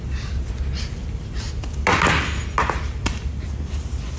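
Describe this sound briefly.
Push broom head knocking on a concrete floor.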